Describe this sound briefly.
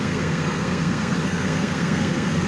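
Generator engine running steadily, a continuous low hum.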